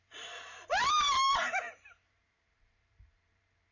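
A woman gasps sharply, then lets out a loud, high-pitched squeal that rises, holds for about half a second and trails off, an emotional reaction.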